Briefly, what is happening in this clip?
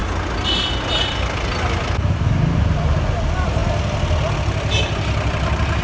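Street traffic noise: a vehicle engine running low and steady close by.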